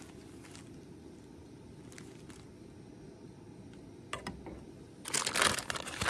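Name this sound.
plastic bag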